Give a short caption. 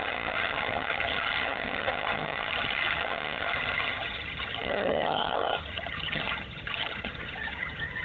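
Canal water splashing and sloshing around a man bathing chest-deep as he ducks and churns the water.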